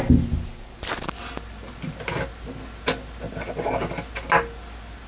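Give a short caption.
Metal parts of an old Venusberg breast drill knocking and clicking as its gearbox is taken apart and the spindle shaft is drawn out of the housing.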